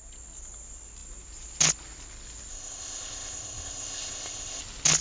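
A steady high-pitched insect drone, with two short whooshes about three seconds apart, the first about one and a half seconds in.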